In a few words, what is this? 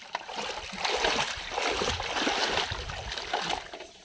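water splashing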